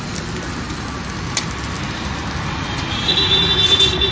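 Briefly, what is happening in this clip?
Steady low rumble of road traffic.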